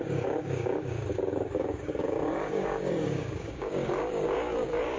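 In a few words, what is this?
motorcycle exhaust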